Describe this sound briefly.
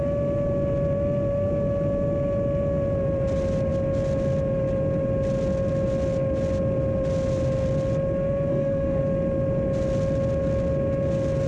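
Chimera 7 long-range quadcopter's brushless motors and 7-inch propellers in steady forward flight.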